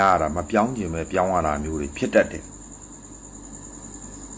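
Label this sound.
speech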